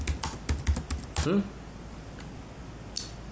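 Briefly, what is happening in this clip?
Typing on a computer keyboard.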